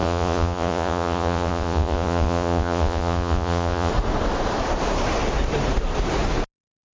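Ocean surf breaking on the beach, with wind buffeting the microphone in a steady low rumble. The sound cuts out abruptly near the end.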